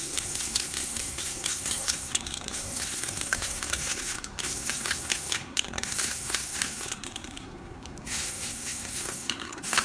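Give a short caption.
An aerosol spray can of fluorescent paint spraying in bursts: a few short ones.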